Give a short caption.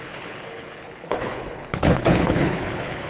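Daytime aerial fireworks.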